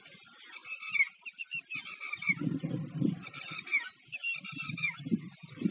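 Small birds chirping in short repeated calls, roughly once a second. From a little under halfway in, low crunching and rustling as a cow tears and chews dry grass.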